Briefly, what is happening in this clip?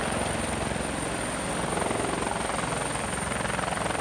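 Rotorcraft running steadily overhead or on board: a continuous whirring with a fast low pulse of the blades and a thin high whine, holding an even level throughout.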